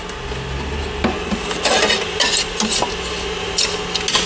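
Metal scraper scraping and clicking against a 3D printer's perforated build plate as a Z-ABS print is prised off: one sharp click about a second in, then a run of rough scrapes and clicks.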